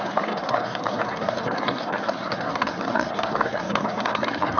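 A pot of eggplant and tomato stew simmering on the stove, bubbling and popping in a dense, steady crackle, with a faint steady low hum underneath.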